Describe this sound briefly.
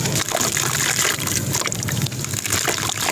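Lumps of dry sand-cement crumbled by hand into a basin of water: steady gritty crackling and crumbling, with grit and powder pouring into the water and small splashes.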